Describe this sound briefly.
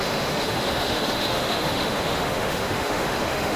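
Steady rushing outdoor ambience.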